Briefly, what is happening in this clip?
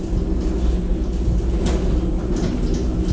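Steady low rumble and hum inside a Ngong Ping 360 gondola cabin as it travels along the cable.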